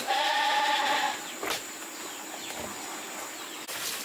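A goat bleats once, a quavering call about a second long, followed by a single sharp click.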